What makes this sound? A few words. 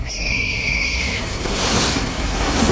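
bird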